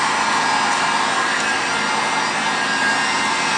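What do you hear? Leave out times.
Handheld electric heat gun blowing steadily as it heats vinyl wrap film on a wheel to soften it so it conforms.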